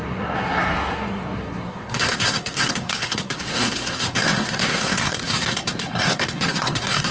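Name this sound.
welder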